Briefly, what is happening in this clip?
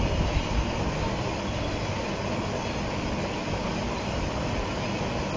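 Steady background noise, an even hiss with low rumble.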